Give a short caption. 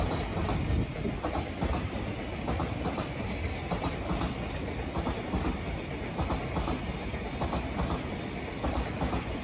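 Long JR Freight container train passing, its wagon wheels clacking over rail joints in a steady, regular rhythm of paired beats over a continuous rumble.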